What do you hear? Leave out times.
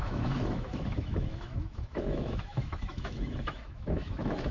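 Wind buffeting the microphone on an open boat at sea: a loud, uneven rumble that swells and drops.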